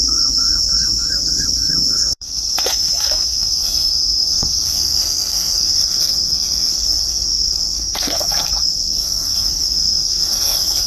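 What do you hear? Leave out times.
Steady, high-pitched drone of insects calling without a break.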